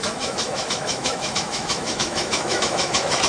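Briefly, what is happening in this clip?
Miniature steam locomotive, a model of LMS Coronation class no. 6220 'Coronation', running toward and past with its passenger carriages.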